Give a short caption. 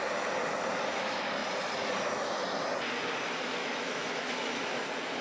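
Handheld gas blowtorch burning steadily with a rushing hiss as its flame heats a bare metal body panel, driving off moisture before the panel is tinned for lead loading.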